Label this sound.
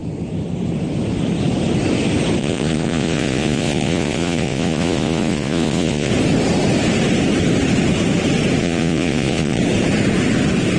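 jet engine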